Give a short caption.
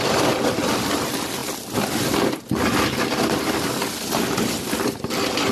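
Popcorn being tossed and stirred by gloved hands in a plastic tub: a continuous dry rustling and crunching, with a few brief pauses.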